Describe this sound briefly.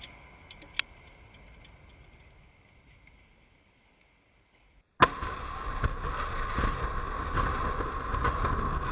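Explosive demolition of a concrete motorway bridge, heard in three separate takes. Each begins with a sudden sharp blast and goes on as a low rumble of collapsing concrete.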